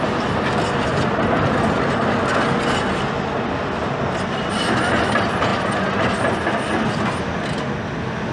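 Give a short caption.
CAT 374F tracked excavator working a pile of brick rubble.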